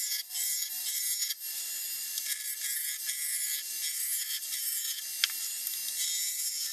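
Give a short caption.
Spindle gouge cutting into an oak blank spinning on a wood lathe, roughing it down to a cylinder: a continuous rough scraping hiss as shavings fly off.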